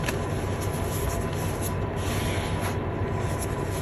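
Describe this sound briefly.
Fingers crumbling, squeezing and rubbing blue reformed chalk and chalk powder in a plastic tub: a soft continuous crunching and scraping.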